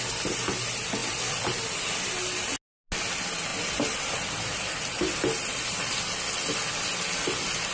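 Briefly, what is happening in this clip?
Potato sticks and cauliflower florets frying in oil in a pan with a steady sizzle, stirred with a wooden spatula that scrapes and knocks against the pan now and then.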